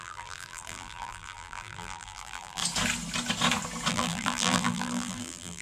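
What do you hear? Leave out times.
Ideal Standard toilet cistern refilling through its quarter-turn inlet float valve, fitted with a new diaphragm.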